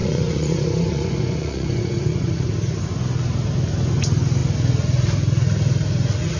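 An engine running steadily, a low, even drone like a motorbike idling, with one faint click about halfway through.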